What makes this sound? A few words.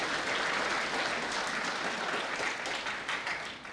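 audience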